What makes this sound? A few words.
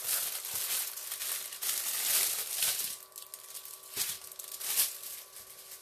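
plastic bags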